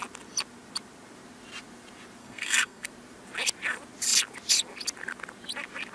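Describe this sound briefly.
A budgerigar's chattering warble played backwards.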